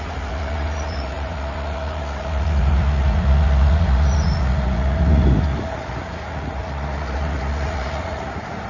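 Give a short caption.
Diesel engines of heavy asphalt-paving machinery and dump trucks running.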